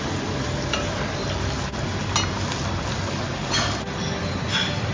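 Bhatura deep-frying in a pot of hot oil, sizzling steadily over a low hum, with several short metallic clinks of a slotted spoon and pot scattered through.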